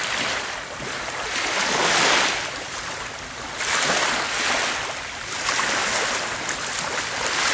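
Small Baltic Sea waves washing onto the shore: a steady rush that swells and eases every second or two.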